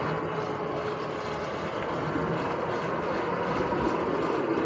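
Sur-Ron X electric dirt bike riding along, its motor and chain drive giving a steady whine over tyre rumble on the planks of a wooden boardwalk bridge.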